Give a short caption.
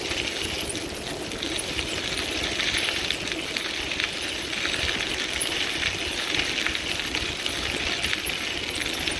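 Bicycle tyres rolling at speed over a crushed-stone rail-trail surface.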